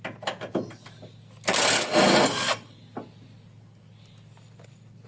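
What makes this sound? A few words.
impact wrench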